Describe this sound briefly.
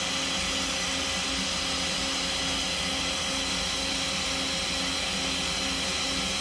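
Steady machine-shop hum.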